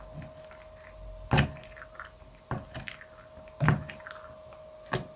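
Thick slime with foam beads stirred and pressed with a silicone spatula in a glass dish, giving about five short sticky clicks and pops, the loudest about one and a half and three and a half seconds in. A faint steady hum runs underneath.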